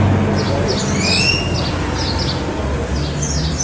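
Birds chirping repeatedly, with a couple of rising whistled calls about a second in, over a steady low background rumble.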